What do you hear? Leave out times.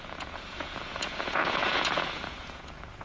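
Audio monitor of a locust's DCMD nerve-cell recording: scattered sharp clicks of single action potentials.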